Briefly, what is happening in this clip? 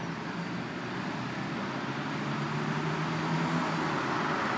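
Road traffic noise, a dense steady rush of passing vehicles growing steadily louder.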